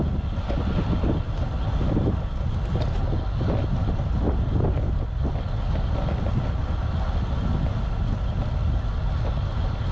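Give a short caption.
Steady wind rushing over the microphone of an action camera riding on a moving road bike, over a low rumble from the road.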